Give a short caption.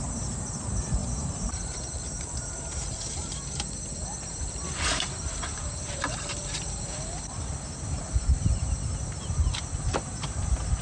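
Steady high-pitched chirring of insects, crickets by the sound of it, throughout.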